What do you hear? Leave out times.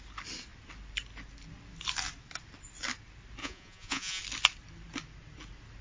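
Crisp crunching bites into raw spring onion stalks, with chewing between them.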